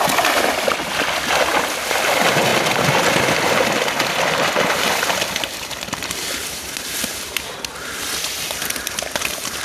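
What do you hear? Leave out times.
A fish keepnet holding carp being hauled out of the pond.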